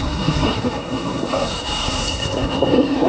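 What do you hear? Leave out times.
Southeastern Class 395 Javelin electric train running into the platform and braking, with a steady rumble of wheels on rail, a few knocks from the carriages, and a high steady squeal from its brakes and wheels.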